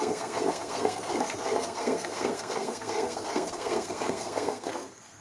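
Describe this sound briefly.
Spatula stirring and scraping thick Mysore pak mixture of gram flour, ghee and sugar syrup in a metal pan over low heat.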